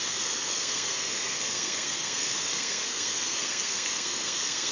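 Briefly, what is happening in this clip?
Water pouring over a dam spillway into churning water below.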